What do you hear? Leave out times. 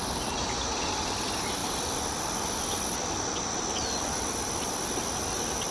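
Insects trilling in a prairie chorus.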